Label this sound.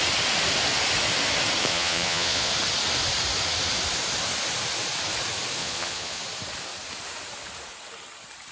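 waterfall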